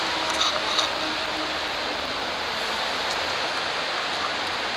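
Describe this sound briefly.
Steady, even hiss of background noise.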